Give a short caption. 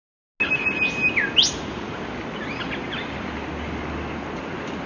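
Male golden whistler singing: repeated phrases of clear whistled notes, many ending in a sharp upward whip-crack, over a steady background hiss.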